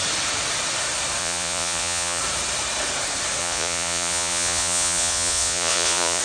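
A steady hiss with a low rumble underneath.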